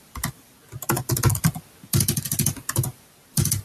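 Typing on a computer keyboard: quick key clicks in short runs of several strokes, with brief pauses between the runs.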